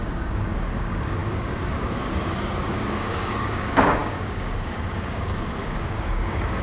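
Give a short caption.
Steady low rumbling background noise.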